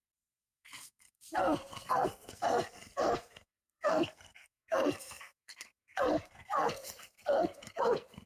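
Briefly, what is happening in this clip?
A coonhound tree-barking up a den tree: the steady barking that tells the hunter the hound has treed its raccoon. After a couple of short barks comes one long, loud drawn-out bay.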